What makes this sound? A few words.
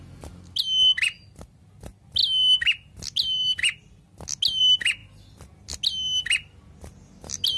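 tailorbird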